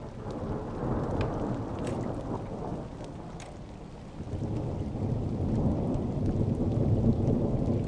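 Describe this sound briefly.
Thunder rumbling over rain during an afternoon thunderstorm.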